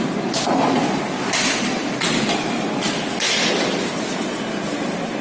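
About five short, sharp knocks at irregular intervals, each ringing briefly in a bare, echoing room, over a steady background hiss.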